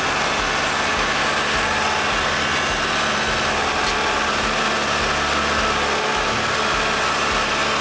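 Kubota compact tractor's diesel engine running steadily while its front loader spears a round hay bale.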